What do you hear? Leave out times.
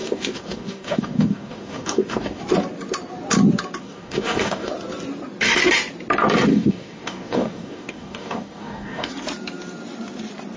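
Scattered clicks, taps and scrapes of a screwdriver and fingers working the plastic convergence-ring assembly and the deflection yoke loose on a CRT picture tube's neck.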